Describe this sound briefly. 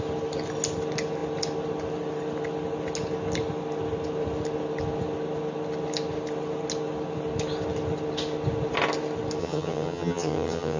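Close-up eating sounds: soft chewing and squishing of rice and chicken eaten by hand, with small clicks against the plate, over a steady electrical hum.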